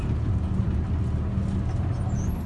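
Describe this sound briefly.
Intercity bus cruising in traffic, heard from inside at the front: a steady low engine and road rumble, with a few brief clicks.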